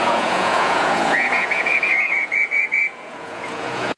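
Noise of a marching street crowd, then a whistle blown in a quick run of short blasts, about four a second, for under two seconds.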